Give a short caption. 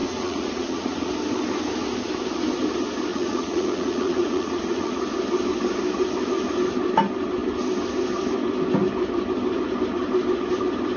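Paint spray gun hissing, driven by a steadily running air compressor that gives a constant hum.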